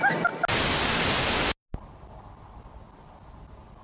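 A burst of static white noise about a second long, the transition effect between clips, starting and stopping abruptly. Just before it come a few short voice calls, and after it only faint background hiss.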